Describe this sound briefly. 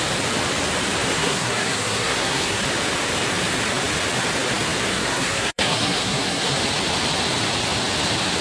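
Waterfall pouring over rocks into a pool.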